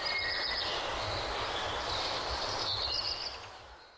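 Preview of a stock ambience recording of morning birdsong: birds chirping over a steady outdoor background noise, fading out near the end.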